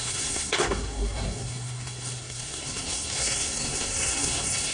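Banana-leaf-wrapped hilsa fish parcels (ilish paturi) sizzling steadily as they shallow-fry in mustard oil in a kadai, with a single knock about a second in.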